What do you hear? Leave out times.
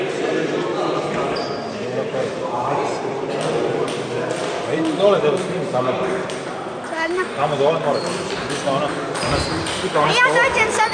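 Table tennis balls clicking off bats and tables at irregular intervals, with the echo of a large gym hall, over continuous background voices.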